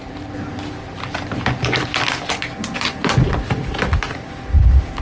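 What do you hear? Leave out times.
Packaged accessory boxes being handled and set down on a table: an uneven run of clicks, taps and rustles, with a few dull thumps as boxes are put down.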